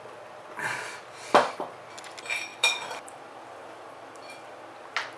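Metal cutlery clinking against dishes: several separate clinks and knocks, some with a short metallic ring.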